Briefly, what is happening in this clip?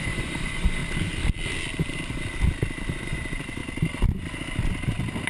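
Honda 250 motocross bike's engine running on the throttle over a dirt track, with frequent knocks and rattles as the bike rides over rough ground.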